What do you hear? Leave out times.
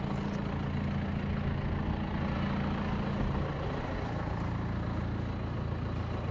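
An engine running steadily.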